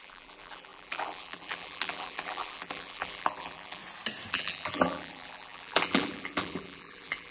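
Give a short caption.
A steel spoon scrapes and clinks against a kadai while masala sizzles in hot oil over a gas flame.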